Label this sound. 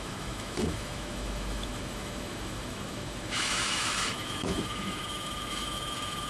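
click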